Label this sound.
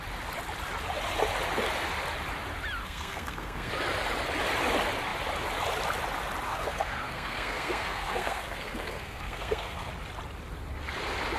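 ocean waves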